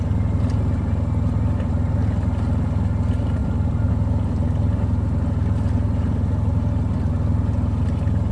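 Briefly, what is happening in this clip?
Boat's engine running steadily under way, a constant low drone, with the hiss of water along the hull and wake.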